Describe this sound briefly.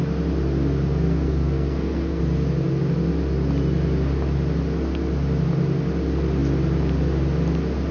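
Low, droning soundtrack bed.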